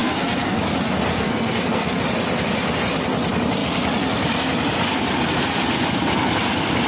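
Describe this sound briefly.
Concrete mixer's small engine running steadily.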